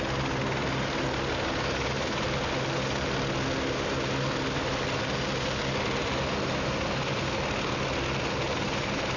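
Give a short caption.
Helicopters running on the ground, with a steady, even noise of engines and rotors that does not change.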